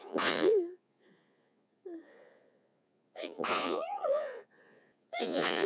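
A person sneezing three times in an allergic sneezing fit: wet, voiced sneezes right at the start, about three and a half seconds in, and at the very end, with a brief breath between them. The sneezing comes from pollen allergy, with the nose itching.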